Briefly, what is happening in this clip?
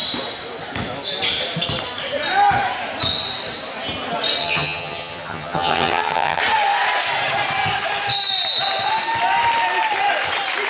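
A basketball game in a gym: a basketball bouncing on the hardwood court while crowd and players talk and shout, all echoing in the large hall.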